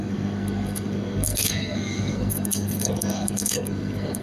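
Scissors cutting a piece of tape: a short rasp about one and a half seconds in, then several sharp snips and clicks.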